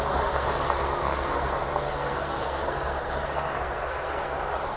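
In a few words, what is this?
drone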